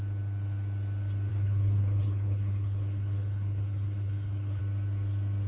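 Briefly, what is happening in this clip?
Betts single-phase induction motor running on mains power with a deep, steady electrical hum and a rattle that the owner puts down to the AC supply.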